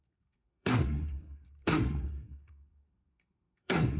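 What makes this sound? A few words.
rifle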